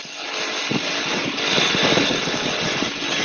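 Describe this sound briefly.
Wood lathe spinning a large log blank while a hand-held gouge cuts into it: a continuous rough scraping of the tool on the wood, rising and falling unevenly with the pressure of the cut.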